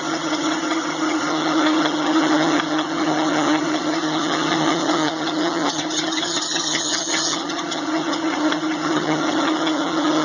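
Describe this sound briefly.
Hitachi belt grinder converted to take a 4x72 belt, running steadily: motor hum and belt noise.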